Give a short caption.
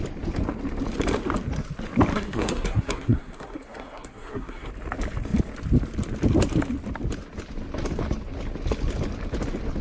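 Mountain bike clattering over a rough trail: irregular knocks and rattles over a steady low rumble.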